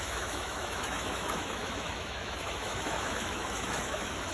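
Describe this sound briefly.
Sea water washing among boulders on a rocky shore, a steady rushing with small swells of surge.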